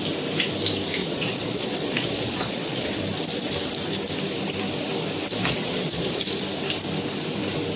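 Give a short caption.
Egg-coated beef jali kababs shallow-frying in hot oil in a pan: a steady sizzle full of small crackles and pops, as beaten egg drizzled into the oil fries into a lacy net around them.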